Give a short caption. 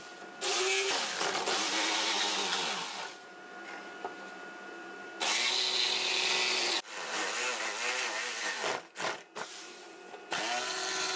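Corded Ryobi jigsaw cutting through a cedar plank, its motor and blade running in spurts: a couple of short cuts.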